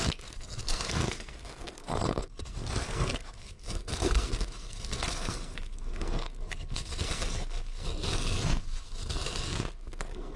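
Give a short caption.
Close-up crunching of repeated bites into a large block of refrozen powdery shaved ice: a dense, crackly crunch that comes in clusters, one bite after another.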